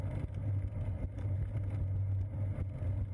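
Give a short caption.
Steady, loud low rumble of wind and riding vibration picked up by a seat-post-mounted GoPro Hero 2 on a moving bicycle.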